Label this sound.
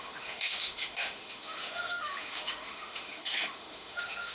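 circuit board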